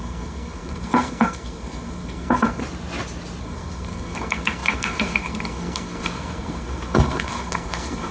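Scattered light taps and clicks of small objects being handled on a work table: a few sharp knocks, a quick run of small ticks in the middle, and one heavier knock near the end, over a faint steady hum.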